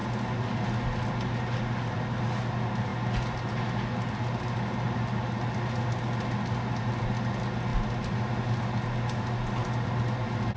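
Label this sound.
motor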